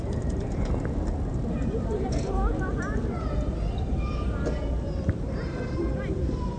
Palace Park, Am Schloßpark, Berlin, Germany - 3 days of lockdown; park in bright sun, slightly less cold
Slightly less cold but not so much different from the day before. More adults exercising or walking with a friend. No planes and still few birds singing, except wood pigeons and a nuthatch. One women 'omms' softly while during her slow yoga movements. 50 meters away 3 teenage girls sit together on a bench. I watch as a police car stops and 3 officers walk across the grass to speak to them. Identity cards are checked. Verbal authority is applied and one of the girls gets up to move to a more distant seat. It's first time I've seen the coronavirus rules being enforced. Noticeable that when the police return to their car they do not keep 1.5m from each other!
24 March 2020, ~15:00